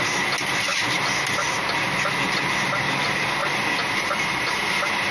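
Truck's turn-signal indicator ticking faintly and evenly in the cab, about three ticks a second, with a couple of sharper clicks about half a second in.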